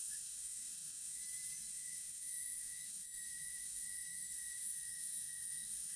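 High-speed dental air-turbine handpiece with a 330 bur winding up with a rising whine, then running at a steady high-pitched whine with hiss as it cuts across the oblique ridge of a maxillary first molar.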